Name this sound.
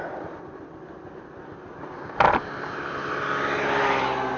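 vehicle engine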